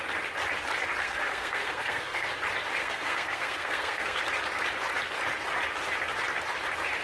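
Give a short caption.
Audience applauding in a theatre hall. The clapping breaks out all at once and keeps on at a steady level.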